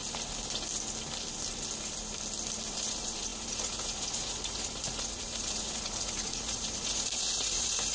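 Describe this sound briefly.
Food sizzling in a pan on a small wood stove.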